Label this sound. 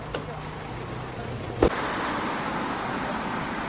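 traffic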